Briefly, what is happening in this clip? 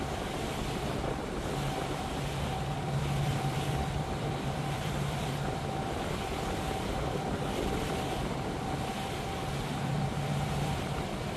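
Regal motorboat running steadily underway, its engine a constant low hum with a thin steady whine above it. The hum sits under the rush of water from the wake and wind buffeting the microphone.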